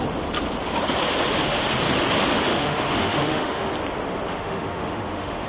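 Splashing water from a swimmer's backstroke start: a sharp slap under half a second in, then a rush of churning water that is loudest over the next few seconds and gradually eases as he swims off.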